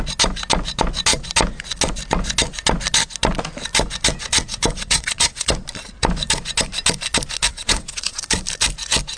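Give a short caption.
Hand food preparation with a kitchen tool.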